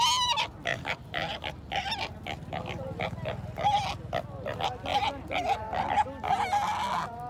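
A small black piglet squealing loudly as it is pulled out of a sack by a hind leg, in distress. A long rising squeal comes first, then a string of short squeals, and another long squeal near the end.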